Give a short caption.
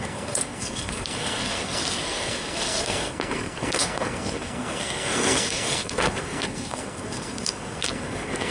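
Lacing cord being drawn by hand through a leather moccasin: a soft rubbing hiss as the cord slides, with scattered small clicks and taps from handling the leather, needles and clips.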